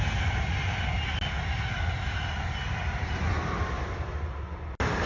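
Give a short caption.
ICE high-speed electric trains passing.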